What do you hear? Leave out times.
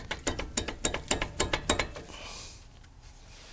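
Brake caliper on a Dodge Ram 3500's front wheel being worked loose and pulled off its pads by gloved hands, with quick runs of metallic clicks and clatter.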